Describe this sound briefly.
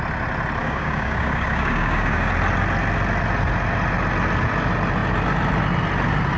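Heavy diesel engine of a 2000 Peterbilt 379 truck tractor idling steadily.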